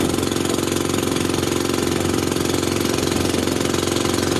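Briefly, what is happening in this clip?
Outrigger boat's engine running steadily under way, an even, unchanging engine note, with water and wind hiss over it.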